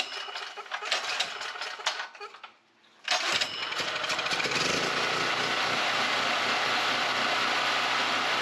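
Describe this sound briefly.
Knocks and clicks as the generator's controls are handled.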